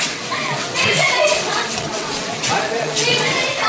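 Children's and people's voices chattering and calling out in short snatches of untranscribed talk.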